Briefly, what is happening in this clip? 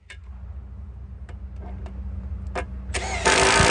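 Milwaukee Fuel right-angle impact wrench hammering on the tooth bolts of a Tigercat 724G feller buncher's saw disc, taking the teeth off.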